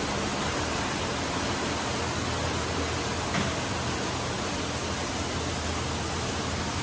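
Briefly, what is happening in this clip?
D&S 5000 touchless car wash gantry spraying high-pressure water over a pickup truck: a steady hiss.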